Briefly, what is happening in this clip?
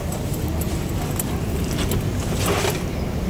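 Short rustling, crackling handling noises over a steady low outdoor rumble.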